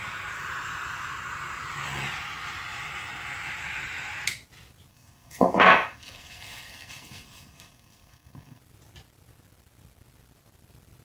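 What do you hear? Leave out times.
Handheld butane torch clicked alight.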